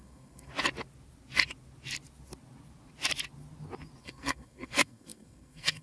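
Lego Technic plastic parts clicking and knocking as they are handled, about eight sharp irregular clicks, the loudest near the end, over a faint low hum.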